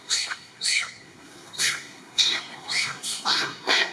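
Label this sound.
monkey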